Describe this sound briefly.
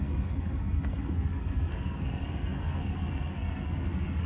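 Steady low rumble of a moving vehicle.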